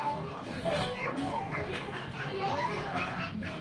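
Children's voices talking and calling, high-pitched, with a low steady hum underneath.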